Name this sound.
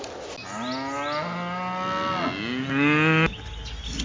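cow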